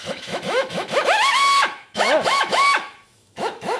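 Finger belt sander run in three short bursts. Each time its whine rises in pitch as it spools up, holds steady, then cuts off, as the narrow belt sands into a tight corner of the body panel.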